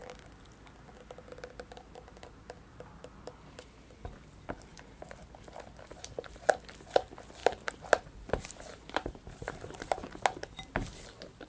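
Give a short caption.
A few separate knocks and clinks of a glass bowl and utensils being handled.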